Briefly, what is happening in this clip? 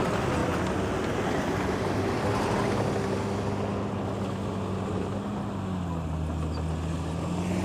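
Diesel engine of heavy earthmoving machinery running steadily under load, its pitch dipping and rising again a couple of times.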